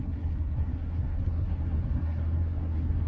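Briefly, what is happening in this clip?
Bobcat mini excavator's diesel engine running steadily, heard from inside the operator's cab while the machine moves an old motor home.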